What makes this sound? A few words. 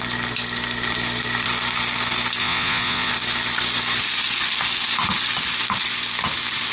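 frying food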